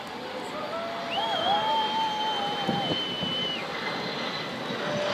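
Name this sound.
jet airliner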